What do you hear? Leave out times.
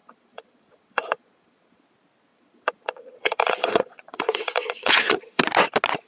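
Handling noise from a phone or camera being picked up and moved.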